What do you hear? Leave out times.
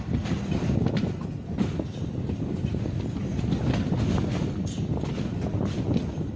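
Passenger train coach running along the track, heard from its open doorway: a steady rumble with irregular sharp clacks of the wheels over rail joints and points.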